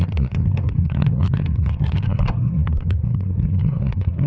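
Wind buffeting the microphone of a camera on a moving bicycle, with irregular sharp rattling clicks as the bike rolls over rough, cracked pavement.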